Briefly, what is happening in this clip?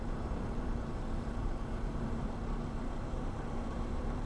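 Yamaha motorcycle engine running steadily at road speed, with wind rushing over the microphone.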